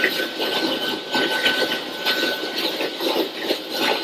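Rushing wind and water noise from an electric speedboat, a converted Glastron, running at speed, with a thin steady high whine over the first couple of seconds. It is heard as a home video's soundtrack played over a hall's speakers.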